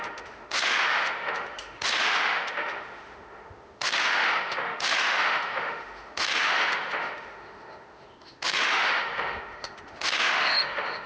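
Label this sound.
rifle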